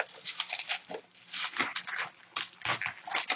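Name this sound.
bubble wrap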